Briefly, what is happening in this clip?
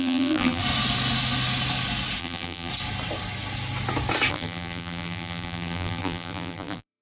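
Marinated meat sizzling on a hot barbecue grill plate, a steady hiss.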